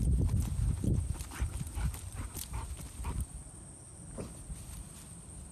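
A dog digging in the dirt with its front paws, a fast run of scraping thumps for the first second or so, then scattered scratches and clicks of dirt that fade to quieter scuffling after about four seconds.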